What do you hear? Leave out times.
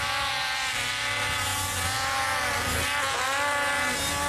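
Several vehicle engines revving hard together, their pitches rising and falling and crossing one another.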